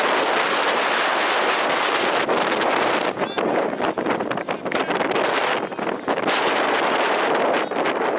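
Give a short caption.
Wind buffeting the camera microphone, a loud rushing noise that swells and dips in gusts.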